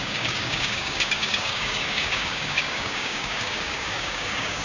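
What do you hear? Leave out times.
Model railway train running on its track, heard from a wagon it is pulling: a steady rolling rumble and low motor hum, with spells of rapid clicking from the wheels now and then.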